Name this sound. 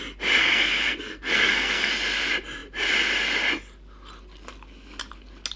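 blowing on food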